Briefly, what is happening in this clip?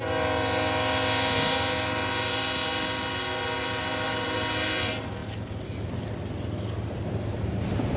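Freight locomotive air horn sounding as the train passes.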